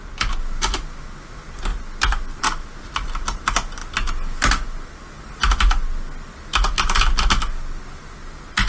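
Typing on a computer keyboard: irregular keystrokes, some in quick runs, with short pauses between them.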